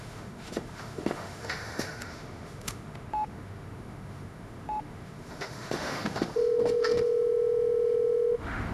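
A mobile phone placing a call: two short single beeps from the phone, then one steady ringback tone lasting about two seconds, which cuts off suddenly. Faint clicks and rustling of handling come before it.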